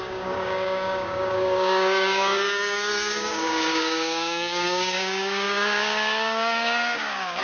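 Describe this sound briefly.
Ferrari 312 B2's 3.0-litre flat-12 engine running hard at high revs, its pitch climbing and swaying as the car accelerates.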